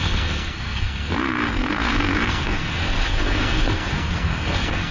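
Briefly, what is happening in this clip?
Motocross bike engine running hard under the rider, rising and falling with the throttle as it races over the dirt track.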